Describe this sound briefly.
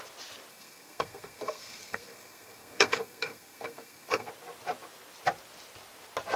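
Irregular small clicks and taps of needle-nose pliers and a screwdriver working the plastic standoff clips that hold a circuit board.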